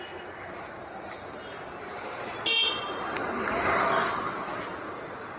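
A vehicle horn gives one short, high toot about two and a half seconds in, over steady street traffic noise that swells briefly a second later.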